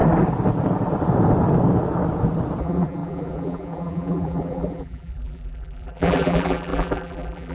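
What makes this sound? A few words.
thunder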